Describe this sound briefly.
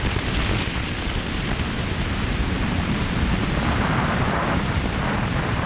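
Steady wind rush over the microphone of a camera on a BMW R 1200 GS motorcycle riding at road speed.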